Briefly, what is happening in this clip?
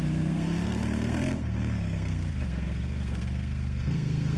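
Honda Transalp XL750's parallel-twin engine under way. Its pitch rises and falls again and again as the throttle opens and closes and gears change. A few short, sharp knocks come through.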